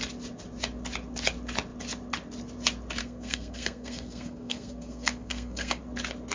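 A deck of tarot cards being shuffled by hand: a continuous run of short, irregular card flicks and slaps, several a second, over a faint steady hum.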